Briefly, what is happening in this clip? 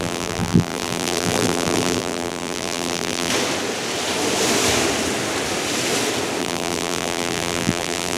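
Small waves washing up a pebble beach and drawing back.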